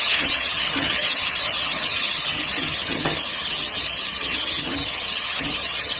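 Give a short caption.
Onion paste frying in hot oil in a wok.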